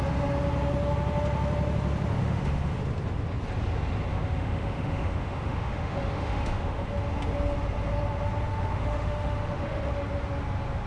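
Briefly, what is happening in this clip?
Heavy truck's diesel engine running while driving: a steady low rumble with a whine over it that slowly rises and falls in pitch as the speed changes.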